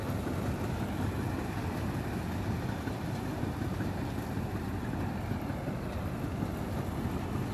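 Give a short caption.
Combine harvester running at close range while its reel header cuts and threshes a black gram crop: a loud, steady mechanical din of engine and threshing machinery.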